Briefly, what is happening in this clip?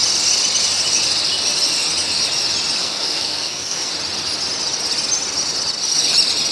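A dense, steady, high-pitched chorus of chirping and chirring that never pauses.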